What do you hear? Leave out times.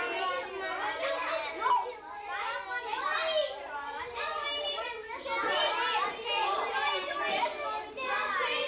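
A roomful of young children talking and calling out over one another, a continuous babble of high voices.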